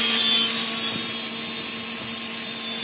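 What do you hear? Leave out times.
Angle grinder with a flap disc grinding a steel shaft as it turns in a lathe, over a steady machine hum.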